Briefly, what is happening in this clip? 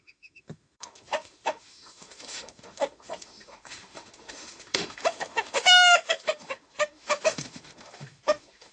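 Herati chickens clucking, with a few loud calls standing out.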